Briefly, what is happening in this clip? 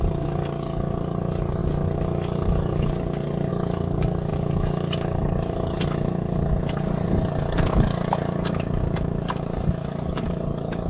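An engine running steadily at an even pitch, with scattered sharp clicks and knocks over it.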